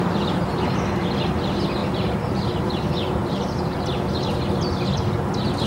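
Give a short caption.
Many small birds chirping in quick, short high notes all through, over a steady low background hum.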